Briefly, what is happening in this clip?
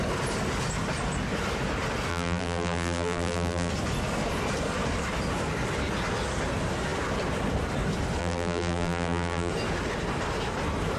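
Freight train of boxcars rolling past at close range: steel wheels running on the rails in a loud, steady, unbroken noise.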